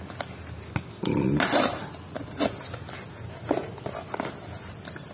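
Hands handling a tape-wrapped cardboard parcel and a box cutter: scattered taps, scrapes and rustles, with the loudest knock about one and a half seconds in.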